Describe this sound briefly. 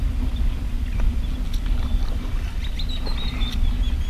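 Kayak being paddled on a calm lake: the paddle dipping and water splashing and dripping over a steady low rumble, with a few short high chirps now and then.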